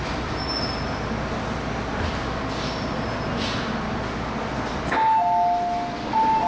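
MTR M-Train running with a steady rumble that cuts out as the train stops about two-thirds of the way in. The door chime then sounds a two-note high-then-low ding-dong twice as the doors open.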